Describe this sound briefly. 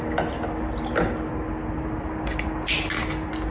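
Bourbon poured from a glass bottle over ice into a wine glass, with liquid splashing and ice and glass clinking. Several sharp clinks are spread through it.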